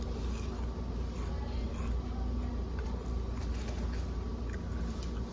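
Steady low background hum with faint, scattered crisp crunches of fried chicken being bitten and chewed.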